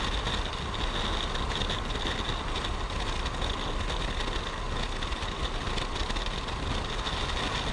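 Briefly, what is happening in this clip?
Steady rush of freefall wind over a skydiving camera's microphone, with a faint steady whistle in it.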